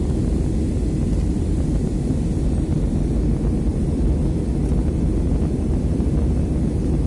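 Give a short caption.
Steady low rumble of cabin noise inside a jet airliner in flight, the engines and rushing airflow heard through the fuselage.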